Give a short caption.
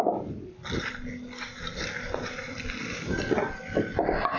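Irregular knocks and scrapes of a wooden board and a wooden spoon against a clay cooking pot as chopped squash blossoms are tipped in and stirred.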